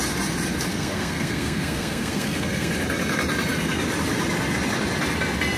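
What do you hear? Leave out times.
Long freight train of open gondola wagons rolling past close by: the steady noise of many steel wheels running on the rails, just after the rear section of a 3ES5K electric locomotive has passed.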